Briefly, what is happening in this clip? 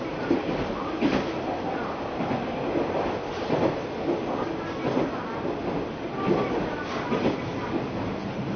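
Running sound inside a JR KiHa 120 diesel railcar on the move: a steady rumble of engine and wheels on rail, broken by frequent irregular clacks and knocks.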